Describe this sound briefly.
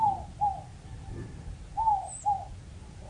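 A bird calling.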